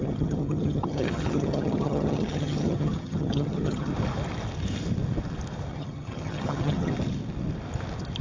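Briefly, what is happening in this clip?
Wind on the microphone and water splashing against a sea kayak's hull as it is paddled, with short splashes from the paddle strokes.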